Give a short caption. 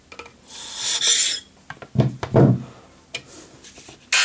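Air scribe buzzing steadily as its needle chips shale away from a trilobite fossil.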